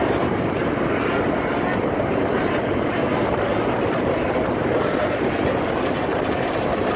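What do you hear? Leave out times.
Dirt bike engines running at speed on a highway, under a steady rush of wind noise on the microphone.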